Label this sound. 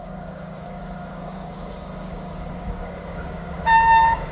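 diesel locomotive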